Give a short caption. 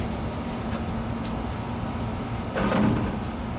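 Toyota Supra's 2JZ inline-six engine idling steadily, just after fresh oil and a power steering fluid top-off.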